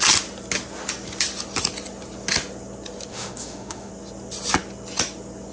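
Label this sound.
card pack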